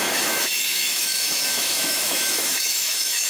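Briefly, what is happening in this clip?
Freight train cars rolling past at close range: a steady rumble of steel wheels on rail, with a thin high wheel squeal running through it.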